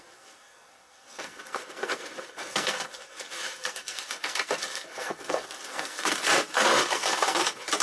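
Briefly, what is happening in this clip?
Glued-down indoor-outdoor carpet being pulled up by hand, tearing loose from its carpet adhesive in a run of irregular ripping sounds.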